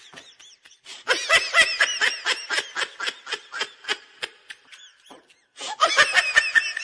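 A young woman laughing in fits of rapid giggles. One long run goes from about a second in to about five seconds, and a second burst comes about six seconds in.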